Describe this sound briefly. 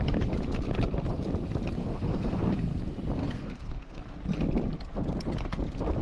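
Mountain bike rolling fast down a loose dirt and gravel trail: tyres crunching over stones with frequent clicks and rattles from the bike, under heavy wind buffeting on the microphone.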